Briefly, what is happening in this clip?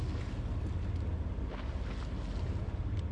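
Wind buffeting the microphone in a steady low rumble on a boat at sea, with water washing along the hull.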